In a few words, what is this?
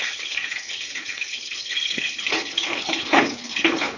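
frying ghee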